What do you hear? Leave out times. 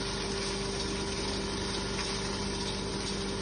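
Electric-motor-driven herb grinding machine (pulverizer) running under load as dried herb roots are fed into its hopper: a steady hum over a constant noisy grinding, with occasional sharp knocks.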